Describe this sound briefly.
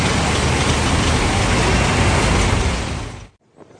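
Street traffic with a heavy vehicle's engine running close by.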